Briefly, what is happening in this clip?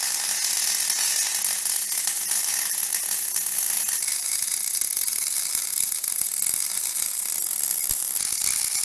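MIG welding arc crackling steadily as a bead is run on a steel axle truss.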